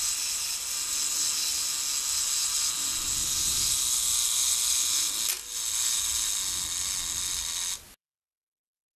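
Clockwork self-timer of a Yashica FX-7 35mm SLR running down with a steady high-pitched mechanical whirr, with one sharp click of the mechanism about five seconds in. The sound cuts off abruptly near the end.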